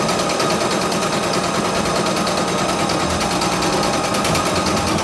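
CNY E960 embroidery and sewing machine running in sewing mode, stitching a decorative pattern stitch with a rapid, steady needle rhythm. It stops near the end.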